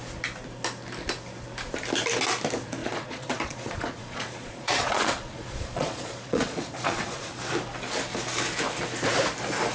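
Handling noise as gear and a small tin are packed into a nylon backpack: scattered clicks and rustling, with one louder scrape of about half a second roughly four and a half seconds in. A low steady hum sits underneath.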